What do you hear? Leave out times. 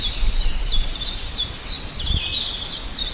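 Many birds chirping and trilling in quick repeated notes over a low rumbling noise.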